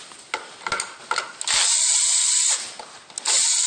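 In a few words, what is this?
ratchet wrench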